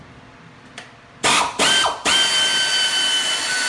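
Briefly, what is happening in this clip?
Power ratchet spinning out the belt tensioner's bolt.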